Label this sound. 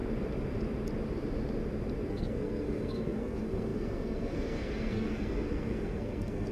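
camera shutter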